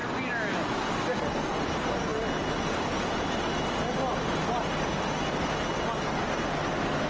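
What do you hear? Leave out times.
Warehouse conveyor system running: a steady, loud mechanical din from belt and roller conveyors, with faint voices under it.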